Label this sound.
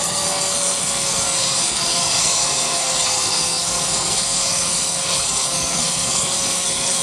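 angle grinder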